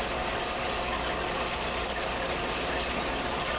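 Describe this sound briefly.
Aquarium aeration and filter water bubbling and trickling steadily, over a low steady hum.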